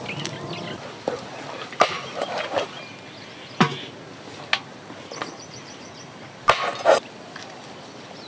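Knife blade striking a wooden chopping board: about six separate sharp chops, a second or two apart, the loudest about two and six and a half seconds in.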